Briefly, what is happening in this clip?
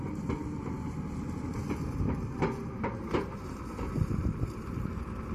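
Volvo L70C wheel loader's diesel engine running steadily as the loader drives carrying straw bales in its clamp.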